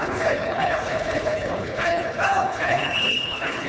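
Several voices shouting and talking in a large, echoing sports hall, with a short, steady high tone about three seconds in.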